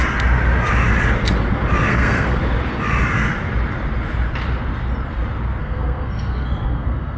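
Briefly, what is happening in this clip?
A gull calling.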